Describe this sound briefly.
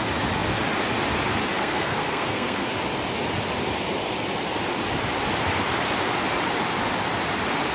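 Small sea waves breaking and washing up a sandy beach in a steady hiss, with wind rumbling on the microphone.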